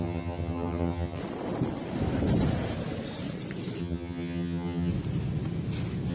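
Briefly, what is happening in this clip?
Wind rumbling on the microphone in uneven gusts, with ocean surf washing in the background.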